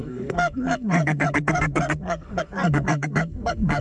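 A hand-blown waterfowl call worked in a fast, rhythmic run of short honking notes, about five or six a second, in a few bursts with brief breaks, calling to circling mallards.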